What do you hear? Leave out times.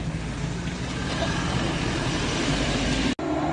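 Vehicle horn tooting.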